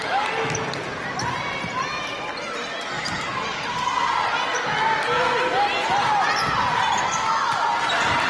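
Basketball game sounds on a hardwood gym floor: sneakers squeaking in short chirps again and again and a basketball bouncing, over indistinct voices of players and crowd. The crowd noise grows louder near the end.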